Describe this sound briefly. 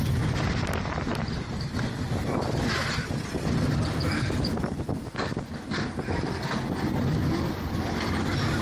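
Spinning wild mouse roller coaster car running along its steel track, heard from on board: a steady low rumble from the wheels with scattered knocks and rattles.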